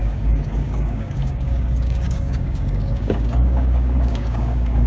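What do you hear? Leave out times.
Engine and drivetrain rumble heard from inside the cabin of an off-road vehicle crawling over a rough dirt trail, with scattered knocks and clicks.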